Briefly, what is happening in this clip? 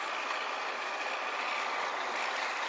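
Loud, steady mechanical rattling noise from running machinery.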